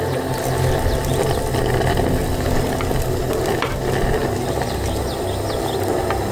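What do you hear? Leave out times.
Shredded meat frying in a small camping pan on a portable gas stove, a steady crackling sizzle. A few sharp clicks of utensils against the pan come through it.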